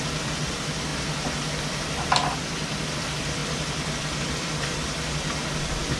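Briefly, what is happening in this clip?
Sirloin steak tips sizzling in butter in a frying pan, a steady hiss over a low steady hum.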